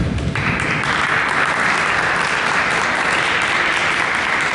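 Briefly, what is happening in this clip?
Kendo bout.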